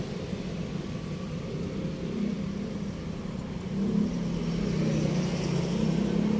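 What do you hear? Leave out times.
Road traffic: steady engine and tyre noise from vehicles.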